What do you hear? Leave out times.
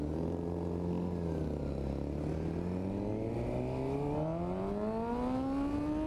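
Motorcycle engine under way. It holds steady, dips briefly.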